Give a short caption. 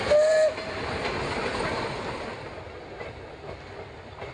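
Steam locomotive hauling a passenger train runs past close by with a loud, even running noise.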